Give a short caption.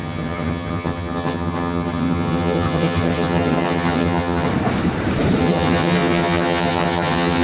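S-Bahn push-pull train of x-Wagen coaches with a class 143 electric locomotive passing close by and pulling away, wheels clicking over the rail joints.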